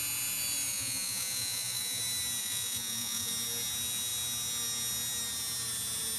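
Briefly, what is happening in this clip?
Handheld electric rotary tool running at high speed with a polishing bit worked inside a port of an aluminium 80cc two-stroke cylinder, buffing it with polishing compound.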